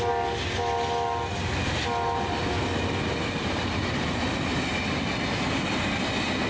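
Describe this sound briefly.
Amtrak passenger train passing at speed.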